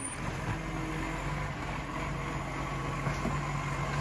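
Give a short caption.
Side-loader garbage truck's diesel engine running steadily while its hydraulic bin-lifting arm works, with a whine that comes and goes.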